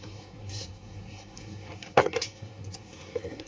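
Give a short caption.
Clicks and knocks of an opened smartphone and small repair tools being handled and set down on a workbench.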